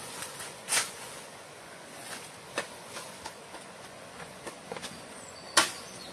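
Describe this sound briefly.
About half a dozen sharp snaps and knocks at irregular intervals.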